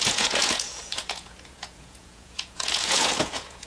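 Plastic packaging bag crinkling and rustling as hands rummage inside it, in two bursts of crackly clicks with a quieter lull between.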